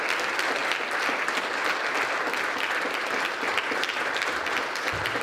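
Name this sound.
applause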